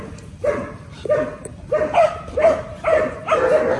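A dog giving a rapid series of short, pitched barks, about two a second.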